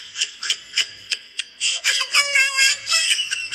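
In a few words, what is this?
laughter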